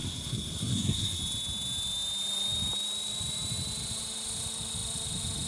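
Radio-controlled model helicopter's rotor head and drive spinning up on the ground: a high whine that rises slowly in pitch, over a low irregular rumble.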